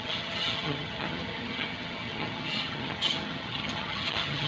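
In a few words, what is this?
PVC pipe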